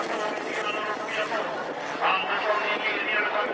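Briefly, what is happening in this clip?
A pack of folkrace cars' engines revving hard as the heat gets under way.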